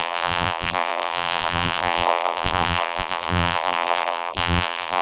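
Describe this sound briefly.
Zero Hour vertical firework cake firing shot after shot: a dense, irregular string of launch thumps and bursts over a constant crackle from the crackling stars.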